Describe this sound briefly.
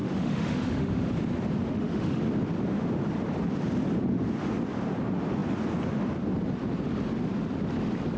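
Wind buffeting the microphone over the rush of churned water along the steamship's hull and wake.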